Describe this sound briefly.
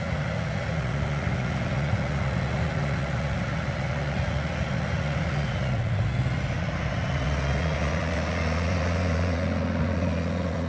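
Massey Ferguson 245 tractor engine running.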